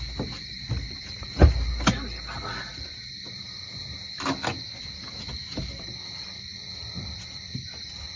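Steady high chirring drone of night insects, with a few knocks and thumps on the boat as a catfish is brought aboard, the loudest and deepest about one and a half seconds in.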